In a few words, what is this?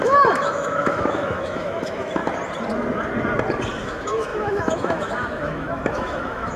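tennis ball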